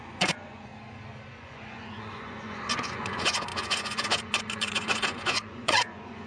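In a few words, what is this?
handling noise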